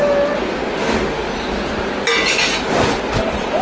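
Domestic cat meowing while it paces about looking for food: a short meow at the start and a rising-and-falling meow near the end. A single sharp click about halfway through is the loudest sound.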